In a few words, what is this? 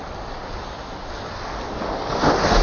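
ocean waves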